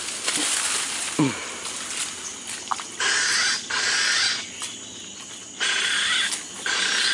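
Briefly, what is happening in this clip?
Several bursts of rustling as someone pushes through leafy undergrowth and mud.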